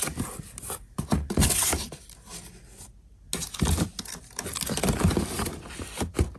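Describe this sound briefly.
Plastic lotion bottles clattering and knocking together in repeated bursts as a hand rummages through a basket of them.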